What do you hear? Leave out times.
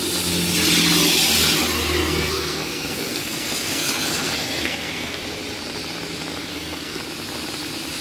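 A car drives past on a rain-soaked road.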